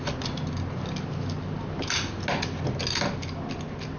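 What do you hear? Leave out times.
Utility knife trimming the edges of a leather holster blank on a wooden board: irregular sharp clicks and taps as the blade cuts through and knocks against the board, over a faint low hum.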